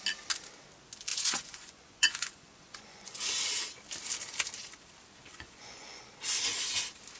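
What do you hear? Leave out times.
Chopsticks clicking against a glass food container as instant noodles are lifted and stirred.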